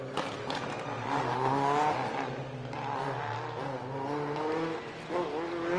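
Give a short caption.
Talbot Avenger rally car's engine revving hard, its pitch climbing and falling several times as the driver shifts gear and lifts off through a tight section.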